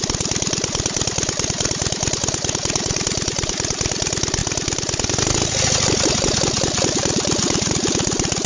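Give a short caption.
Homebuilt V-twin engine on a Harley-Davidson motorcycle, its valve gear driven by exposed chains, running with a rapid, even stream of firing pulses.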